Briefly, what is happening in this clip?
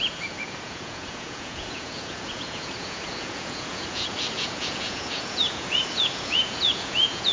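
Forest birds calling over a steady outdoor hiss: short trills and chirps.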